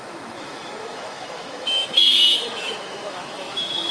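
Traffic noise and voices of a street procession, with a vehicle horn honking twice about two seconds in: a short toot, then a louder one held for just under a second.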